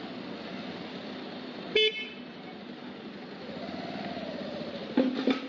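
Bajaj Avenger 160 Street's single-cylinder engine running at low speed as the bike rolls slowly. A short horn beep comes about two seconds in, and a few brief sharp sounds follow about five seconds in.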